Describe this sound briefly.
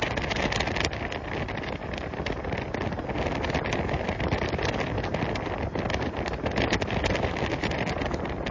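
Wind buffeting the microphone: a steady low rumble broken by frequent crackles.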